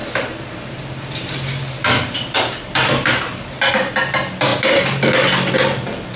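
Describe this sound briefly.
Plastic marble-run toy parts clicking and knocking as a black plastic track section is handled and fitted into the tube framework.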